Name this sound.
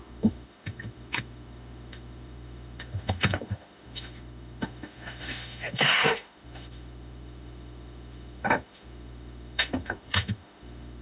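cough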